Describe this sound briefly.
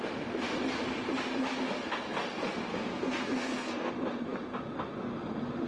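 Passenger coaches of a departing express train rolling past slowly, their wheels clattering in quick irregular clicks over rail joints and points.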